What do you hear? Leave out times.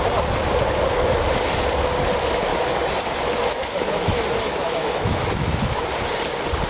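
Steady rushing of creek water, an even hiss that holds at one level throughout.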